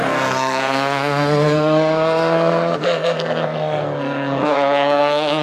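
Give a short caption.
Subaru Impreza WRC rally car's turbocharged flat-four engine revving hard, its pitch climbing through the gears and dropping off the throttle again and again over a string of fast passes.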